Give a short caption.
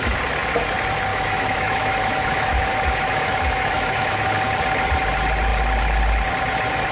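Horizontal band sawmill running with a steady drone and high whine; early on its blade is sawing through a teak log.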